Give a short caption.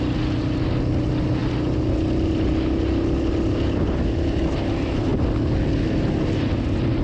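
ATV engine running at a steady, even speed while riding, over rushing wind and terrain noise, with no big revs or drops.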